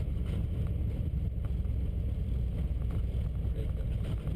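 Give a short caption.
Steady loud low rumble inside the cockpit of an Airbus A320 rolling down the runway after touchdown, decelerating under braking, with a few faint ticks and rattles.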